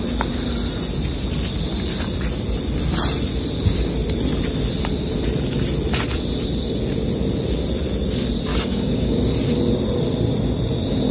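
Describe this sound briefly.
Steady chirring of night insects in undergrowth, with a few scattered sharp clicks and rustles from someone walking through the vegetation.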